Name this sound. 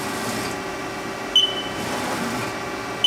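lathe turret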